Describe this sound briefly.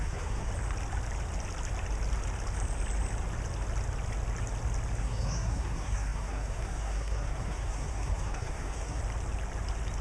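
Shallow tidal creek trickling steadily over a gravel bar, with a steady low rumble underneath.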